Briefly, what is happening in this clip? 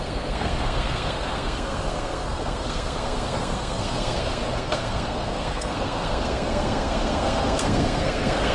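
City street traffic: cars and other motor vehicles running past on the road.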